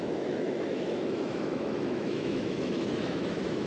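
Steady rushing wash of surf breaking along the shoreline, mixed with wind on the microphone.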